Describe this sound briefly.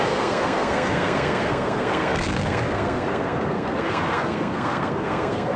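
Firecrackers exploding in a burning fireworks factory: a very loud, dense, unbroken crackle of bangs and pops.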